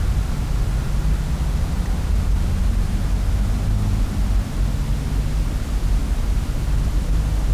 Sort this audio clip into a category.
Soundscapes > Nature